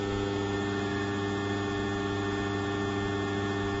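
Isolation transformer humming steadily at mains frequency, a low even hum with several overtones, as it powers a bench test under load.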